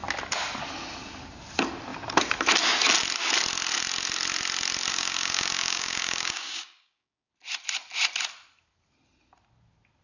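Handheld power tool running steadily for about four seconds, then cutting off suddenly, followed by three short bursts of it. Before it, light clicking and scraping of hand tools on metal.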